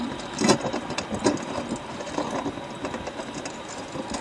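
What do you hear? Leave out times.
Underwater sound from inside a baited wire crab trap.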